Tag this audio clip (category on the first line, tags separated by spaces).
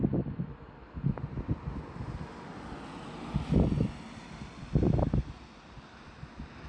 Soundscapes > Urban
city driving car tyres